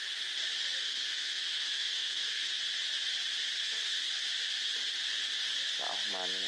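Steady, high-pitched chorus of insects droning without a break. About six seconds in, one short pitched call rises briefly over it.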